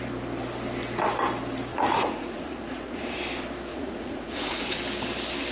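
A few sharp clinks of a utensil against a dish. Then, about four seconds in, a lightly battered piece of triggerfish laid into hot vegetable oil in a frying pan starts to sizzle steadily.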